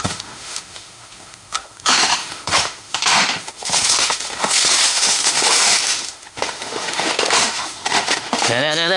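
A small cardboard blind box being opened and its plastic wrapping crinkled and crumpled, in bursts, with a few sharp clicks.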